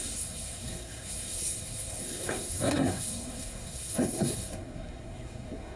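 Kitchen paper rubbed around the inside of a nonstick frying pan, a faint steady hiss, with three light knocks about halfway through, the middle one the loudest. The rubbing stops about three-quarters of the way in.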